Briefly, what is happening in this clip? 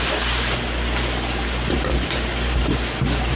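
Cardboard shipping box being opened by hand: flaps folded back, a foam cooler lid pulled off, and the plastic bag inside handled, giving a string of short knocks, scrapes and rustles over a steady low hum.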